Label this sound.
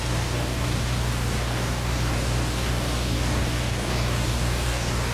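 static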